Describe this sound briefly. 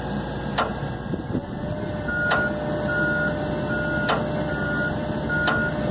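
A John Deere excavator's diesel engine running steadily while it holds a suspended load.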